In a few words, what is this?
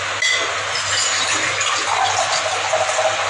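pouring water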